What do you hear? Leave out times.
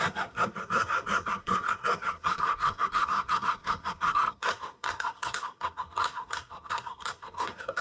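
Coping saw cutting a bird's eye maple blank held in a vise.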